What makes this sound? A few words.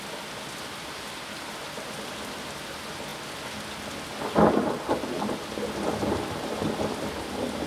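thunderstorm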